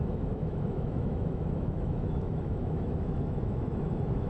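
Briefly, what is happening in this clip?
Steady rumble of a moving vehicle heard from inside its cabin, with a few light clicks or knocks.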